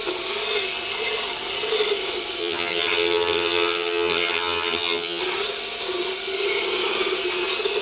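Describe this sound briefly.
Motorized dental float grinding a horse's teeth: a steady motor whine that wavers in pitch as the grinding head bears on the teeth, with a rough rasping over it.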